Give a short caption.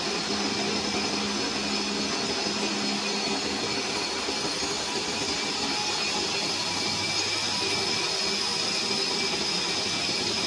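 Large metal lathe turning a 1.4301 (304) stainless steel shaft, the carbide tool taking a cut along it: a steady mechanical whir and hiss with a faint high whine, unchanging throughout.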